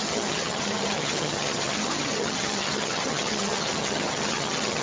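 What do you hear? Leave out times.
Steady rain-like hiss, with a faint, quietly mixed voice murmuring underneath: the spoken affirmations of a subliminal track buried under the rain sound.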